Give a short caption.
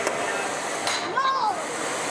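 Beetleweight combat robots running in the arena: a steady whir from the spinning weapon and drive motors, with a few sharp knocks as the robots hit each other or the arena.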